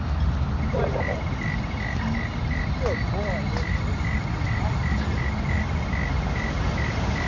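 Outdoor ambience: a low rumble of wind and distant noise, with a thin high chirping that pulses about three times a second from about a second in, and a few short bird calls.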